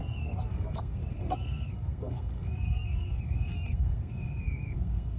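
Indian peafowl chicks peeping: a string of short, high, arched peeps, several a second at times, as the brood forages with the peahen.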